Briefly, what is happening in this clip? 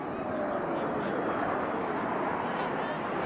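Jet roar from the Red Arrows' formation of BAE Hawk T1 trainers, a steady rushing noise with faint falling tones, mixed with people talking.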